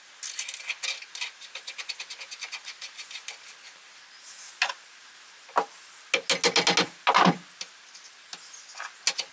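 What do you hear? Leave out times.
Metal clicks and rattles from hand work on the parts of an industrial rotary table. They include runs of rapid, evenly spaced ticking.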